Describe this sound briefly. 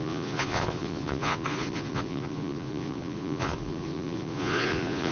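Steady low electrical buzzing hum.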